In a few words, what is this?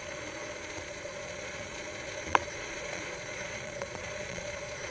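background hiss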